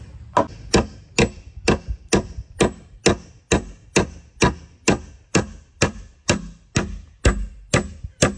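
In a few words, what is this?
knocking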